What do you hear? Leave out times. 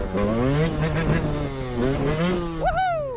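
Yamaha YZ125 two-stroke motocross bike being ridden.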